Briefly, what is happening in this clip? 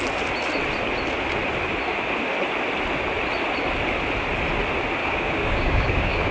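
Steady rushing of running water, an even outdoor hiss with faint high chirps.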